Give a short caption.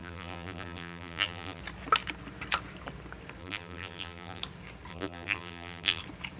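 Close-up eating sounds of soy-braised adobo chicken feet being bitten and chewed, with scattered short, sharp clicks.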